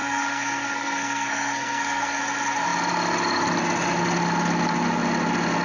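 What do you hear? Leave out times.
CNC vertical milling machine with a Fanuc AC spindle motor, running and cutting metal with an end mill: a steady hum and whine.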